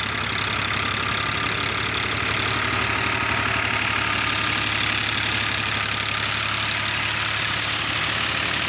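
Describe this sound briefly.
New Holland 480 tractor's diesel engine running steadily under load, driving a wheat thresher through its PTO shaft. The thresher's continuous rushing noise runs over the engine's low, even beat.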